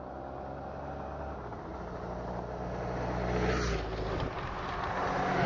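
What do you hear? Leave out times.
Motorcycle engine running while under way on a dirt track, its pitch rising and falling with the throttle.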